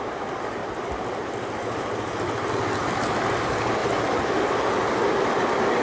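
Scale-model ride-on train rolling along its track: a steady rumble of wheels on rail that grows louder as it comes closer.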